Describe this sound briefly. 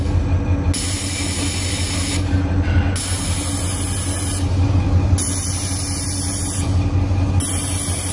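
Automatic fiber laser welder welding stainless steel sheet.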